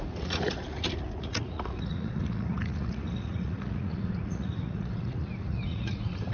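A few sharp knocks and clatter from handling gear on the boat deck, then, from about two seconds in, the steady low hum of a bass boat's electric trolling motor running.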